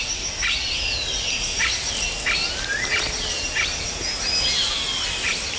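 Amazon rainforest ambience: many short bird chirps and rising and falling whistles, several a second, over a steady high insect buzz.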